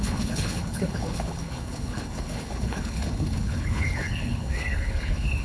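Outdoor garden ambience: a steady low rumble with scattered light clicks, and a few short high chirps about three and a half to four and a half seconds in.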